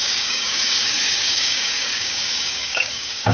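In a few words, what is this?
frying food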